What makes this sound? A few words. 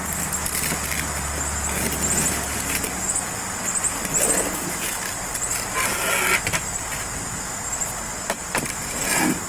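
toy shovel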